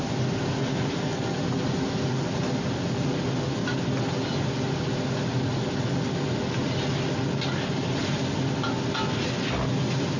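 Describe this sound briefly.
Pork belly and dried tofu sizzling in a hot wok while a spatula stirs and scrapes through them, with scattered clicks of the spatula against the wok over a steady hum.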